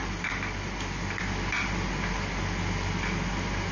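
A few light clicks and taps as a TV power cord and its plug are handled against a wall, over a steady low hum.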